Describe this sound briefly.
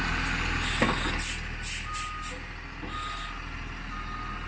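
Kalmar Ottawa yard truck's diesel engine running steadily as it drives.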